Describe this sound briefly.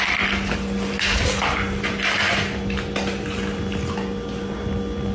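Clear plastic bowl clattering on a concrete floor.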